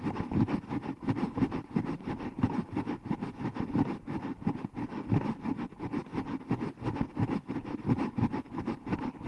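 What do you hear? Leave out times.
Wind rushing and buffeting over a handheld YI 4K+ action camera's microphone while running, with a dense stream of irregular knocks as the camera jostles with each stride.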